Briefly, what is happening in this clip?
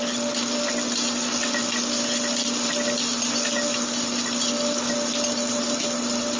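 Potato slices frying in oil in a wok: a steady sizzle over a low hum.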